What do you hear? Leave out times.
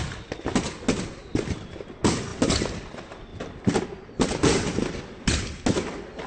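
Aerial fireworks going off in a dense, irregular run of sharp bangs and crackles.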